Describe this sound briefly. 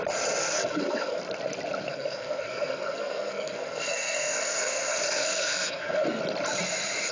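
Underwater sound picked up by a camera in a dive housing: a steady muffled rush of water.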